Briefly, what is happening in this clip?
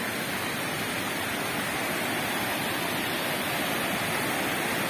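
Steady rush of the hot spring's running water, growing slightly louder.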